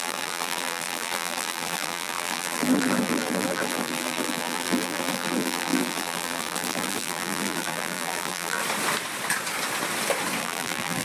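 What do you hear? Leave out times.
Severe hail mixed with heavy rain pelting down on a lawn and a stone patio: a dense, steady hiss of rain with countless sharp ticks of hailstones striking. The stones are penny- to quarter-sized, with a few near golf-ball size.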